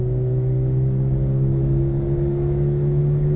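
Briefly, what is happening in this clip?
Peugeot 305 GT's four-cylinder engine heard from inside the cabin under hard acceleration. Its pitch climbs steadily and drops back at each gear change several times.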